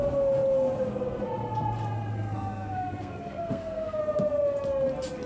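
Tokyu 9000 series electric train's GTO-VVVF inverter and traction motors whining as the train slows. The pitch slides steadily down, jumps back up about one and a half seconds in and slides down again, over a low running rumble with the odd click of wheels over rail joints.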